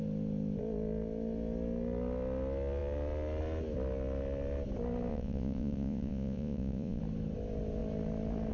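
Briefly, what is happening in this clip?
Yamaha R3's 321 cc parallel-twin engine heard from the rider's seat, revving up and dropping back again and again as the rider accelerates and eases off through bends.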